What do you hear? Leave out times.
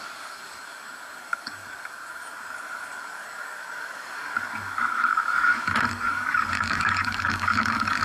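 Bicycle ridden over pavement slabs, picked up by an action camera mounted on the bike: a steady rushing noise with frequent small rattles and knocks from the bike and the camera mount.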